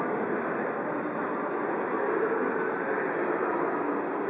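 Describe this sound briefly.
Steady city ambience from a busy crossing: a continuous wash of traffic and crowd noise with indistinct voices mixed in, unchanging throughout.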